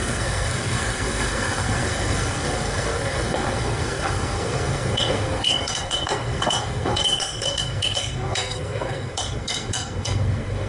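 Coconut milk pouring into a hot frying pan with a faint steady sizzle; from about halfway, a spoon scraping the last of the milk out of a plastic tub, with a quick run of irregular clicks and clinks against the tub and pan.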